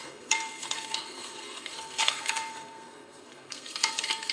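Metal spoon stirring a grainy mix of instant coffee, sugar and a little water in a glass bowl, scraping and clinking quickly against the glass. The stirring eases off briefly past the middle, then picks up again.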